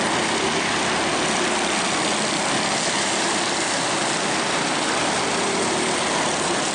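Mini Sprint race cars' engines running at racing speed as the pack laps the oval: a steady engine drone that holds at one level throughout, with faint engine notes in it.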